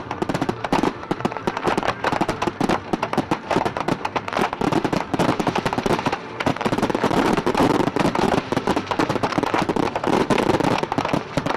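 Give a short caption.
Aerial fireworks going off in a dense barrage: a continuous rapid crackling of crackling-star shells mixed with bangs.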